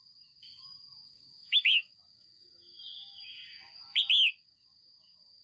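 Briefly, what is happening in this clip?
Female red-whiskered bulbul calling.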